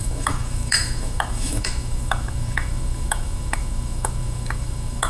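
A steady, evenly timed series of sharp clicks, about two a second, like a ticking clock.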